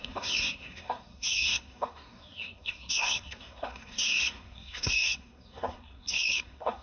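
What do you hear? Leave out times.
Fledgling songbird calling over and over.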